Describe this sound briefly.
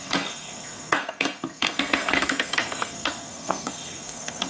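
A run of sharp clicks and handling noises, likely a Leatherman Super Tool multitool being handled.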